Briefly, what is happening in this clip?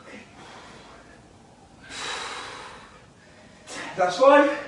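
Hard breathing of people lifting dumbbells.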